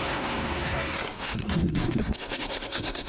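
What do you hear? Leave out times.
Pressure washer spraying, its jet hissing with the pump motor humming underneath.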